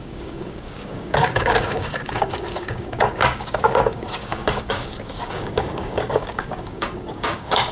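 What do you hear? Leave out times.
Hard plastic parts of a Gtech AirRam vacuum's brush head being handled and reassembled.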